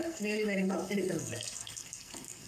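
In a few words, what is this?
frying oil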